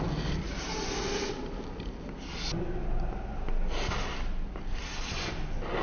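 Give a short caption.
Chalk drawing on a chalkboard.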